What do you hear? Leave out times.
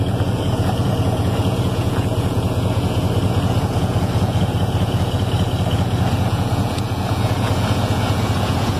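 Chevrolet Silverado 3/4-ton pickup's engine idling steadily, an engine the owner thinks is blown.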